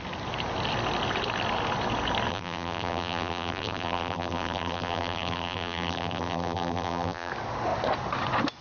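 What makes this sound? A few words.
air rifle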